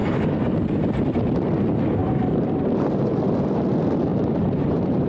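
Steady heavy engine rumble from a fire truck and a car ferry, with wind on the microphone. Near the end the sound changes abruptly to a thinner, brighter noise.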